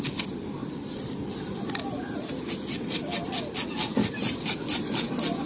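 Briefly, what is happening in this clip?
Onion being sliced against the curved iron blade of a boti.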